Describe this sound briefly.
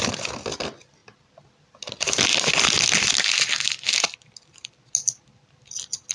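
Crinkling and tearing of a Kinder Surprise toy's thin wrapper and paper instruction leaflet as they are handled, in three bursts.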